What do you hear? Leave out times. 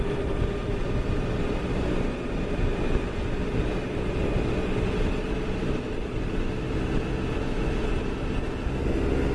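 Vehicle engine running at a steady cruise, with road and wind noise.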